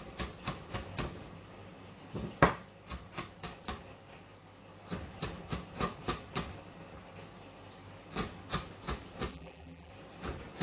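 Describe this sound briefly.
Kitchen knife chopping on a cutting board.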